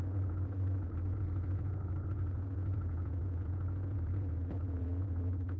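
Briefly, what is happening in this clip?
Motorcycle riding, heard from a camera mounted on the bike as a loud, steady low rumble of engine and wind.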